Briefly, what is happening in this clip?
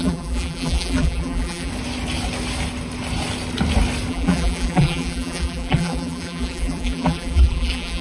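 Chopsticks stirring saucy instant noodles in a non-stick pan, with frequent irregular clicks and taps of the chopsticks against the pan over a soft wet sizzle. A faint steady hum runs underneath.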